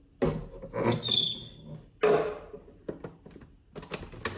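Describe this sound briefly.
A string of separate knocks and thuds at irregular intervals.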